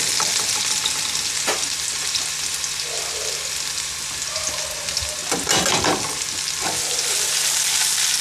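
Scallions and cilantro stems sizzling in olive oil in a nonstick frying pan over a low gas flame: a steady frying hiss. A few sharp knocks break it, the loudest right at the start and a cluster about five and a half seconds in.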